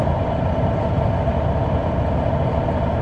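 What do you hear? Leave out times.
A 2004 Neoplan AN459 articulated bus's Caterpillar C9 ACERT inline-six diesel running steadily, heard from inside the bus: a deep rumble with a steady high whine over it.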